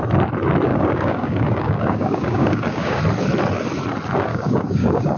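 Wind buffeting the microphone of a moving motorcycle, a gusty rushing noise with the motorcycle's engine and road noise underneath.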